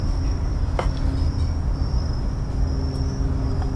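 Steady low hum and a continuous high-pitched tone in the background, with one light click about a second in as the removed fuel filter and its metal bracket are handled.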